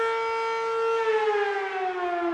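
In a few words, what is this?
siren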